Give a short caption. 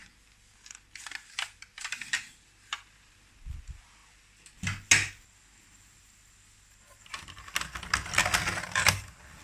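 Hard plastic Lego Duplo bricks and toy truck parts being handled and fitted together: scattered clicks and taps, with a couple of longer stretches of rattling clatter.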